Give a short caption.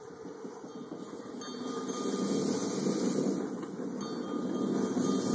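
Miniature coal-fired live-steam locomotive running with riding cars behind it.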